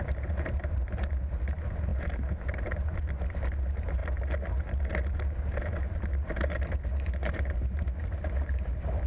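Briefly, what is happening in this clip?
Hobie 20 racing catamaran hull running fast through the water: a steady rush of water and spray with frequent irregular splashes, under a heavy low wind rumble on the microphone.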